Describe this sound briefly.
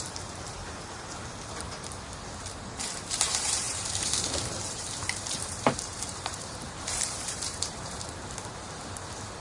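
Steady soft hiss dotted with frequent small crackles and pops.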